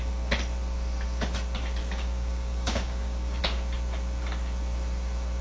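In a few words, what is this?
computer keyboard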